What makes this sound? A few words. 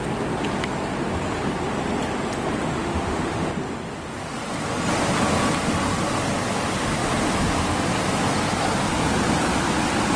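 river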